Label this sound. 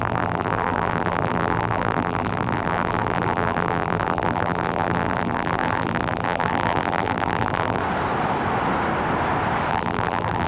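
bicycle ride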